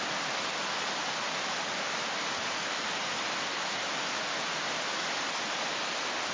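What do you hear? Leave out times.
Stream water cascading over rocks in a small waterfall.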